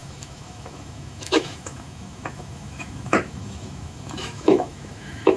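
Four faint, sharp clicks spread over a few seconds, the third the loudest: a bent wire and fingertips tapping against the model track's rails and a brass screw as the wire is fitted into the screw's slot.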